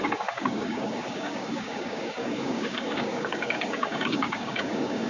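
Light, irregular clicks and taps as a table saw's rip fence is nudged a few thousandths of an inch at a time against a dial indicator, in a cluster at the start and then scattered from about halfway on.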